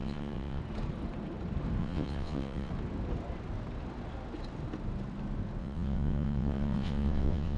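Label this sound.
wind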